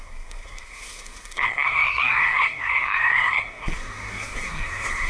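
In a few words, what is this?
frog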